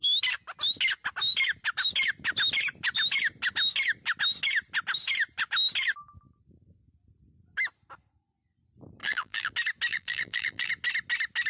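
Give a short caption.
Grey francolin calling.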